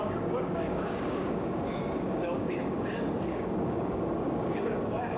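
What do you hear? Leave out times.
Steady roar of a glassblowing hot shop, from the gas-fired glory hole burners and the furnace ventilation, with faint indistinct voices in the background.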